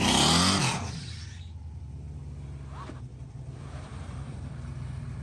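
Race-car engine revving up and down hard for about the first second and a half, then settling into a steady low idling rumble.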